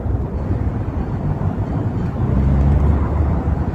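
A low outdoor rumble with a fainter hiss above it, swelling a little about two and a half seconds in.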